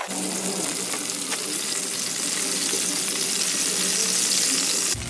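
Cornmeal-and-cornstarch-coated fish fillets deep-frying in hot canola oil in a cast iron pan: a steady, dense sizzle, with a brief gap just after the start.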